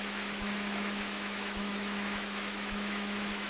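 Steady hum with a hiss underneath in the cockpit of a Cessna 150 idling, its propeller turning slowly.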